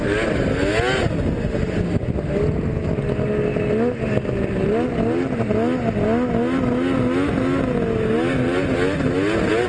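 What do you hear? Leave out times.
Yamaha V-Max 700 SX snowmobile's two-stroke engine revving up and down as the sled rides across snow and climbs slopes. Its pitch rises and falls repeatedly with the throttle, heard close from on board the sled.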